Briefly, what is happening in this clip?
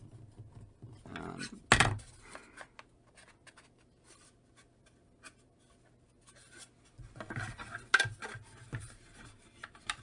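Plastic diorama panels handled and fitted together, with a few sharp clicks.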